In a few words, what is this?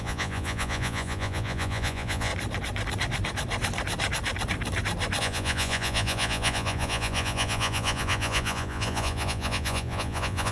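scratch-off ticket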